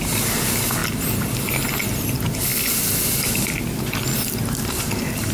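A man quietly chewing a mouthful of quiche, over a low steady room hum.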